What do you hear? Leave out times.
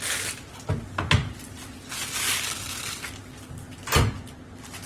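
Rustling and handling noises with several sharp knocks.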